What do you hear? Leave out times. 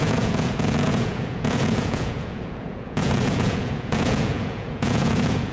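Daytime fireworks display: aerial shells bursting overhead in a rapid, nearly continuous barrage of loud bangs. The bangs come in waves.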